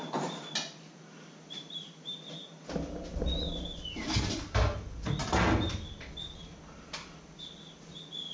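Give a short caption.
Kitchen clatter: knocks and rattles of utensils and appliances being handled and cupboards or drawers opened and shut, coming in four bouts. Short, high bird chirps are heard throughout.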